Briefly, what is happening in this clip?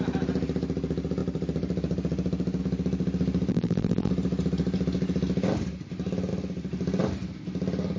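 KTM Duke 390's single-cylinder engine idling steadily, freshly refilled with oil.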